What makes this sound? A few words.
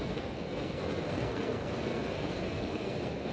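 wind noise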